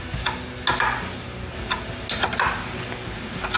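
Light, irregular metallic clicks and clinks of a box-end wrench on a nut welded onto a rusted broken bolt, as the bolt is worked back and forth to free it from aluminium. The loudest click comes about a second in.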